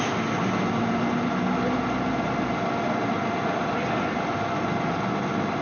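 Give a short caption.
Steady running noise of a fire engine's diesel engine working its pump at a vehicle fire.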